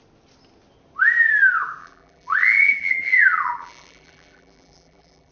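A person whistling two notes, each sliding up and back down. The second is longer, held at the top before falling away.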